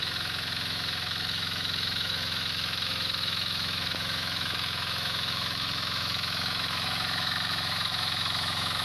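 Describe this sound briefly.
Shrachi mini power tiller's engine running steadily as it pulls a trolley stacked with firewood.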